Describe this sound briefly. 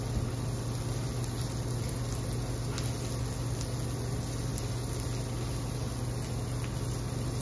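Chopped onion and corn kernels sizzling steadily in ghee in a nonstick pan while being stirred with a silicone spatula, over a steady low hum.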